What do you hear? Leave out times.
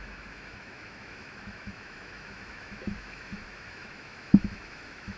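Steady rushing of whitewater from a river's standing surf wave.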